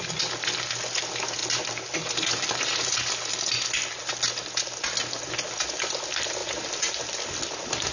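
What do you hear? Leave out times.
Quail eggs frying in hot oil in a cast-iron skillet, sizzling with a steady crackle of small pops, and a metal fork now and then scraping and tapping the pan as the eggs are turned.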